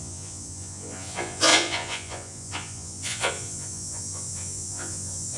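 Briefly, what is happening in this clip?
Small 10 mm ratcheting wrench clicking as it works a bolt loose.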